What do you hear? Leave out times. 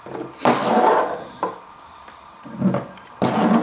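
Glass sauce bottle being picked up and handled on a table.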